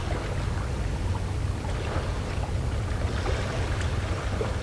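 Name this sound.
waves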